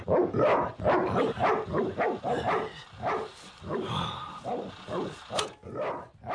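A dog barking over and over in quick, loud yaps, about three a second.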